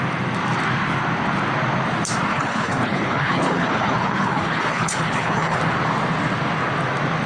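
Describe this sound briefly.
Steady outdoor background noise, a hiss with a low hum under it, with a few faint taps scattered through.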